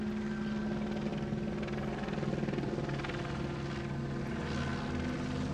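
Helicopter flying overhead: a steady low rotor chop and engine drone.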